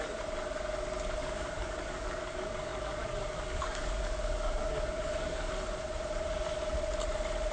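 Small fishing boat's engine idling with a steady high whine, over a low wind rumble on the microphone, with a couple of faint knocks.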